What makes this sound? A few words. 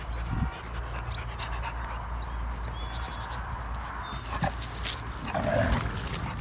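dog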